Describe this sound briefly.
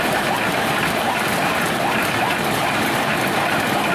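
Thread rolling machine running while rolling threads onto screw blanks: a steady, dense clatter of rapid ticks.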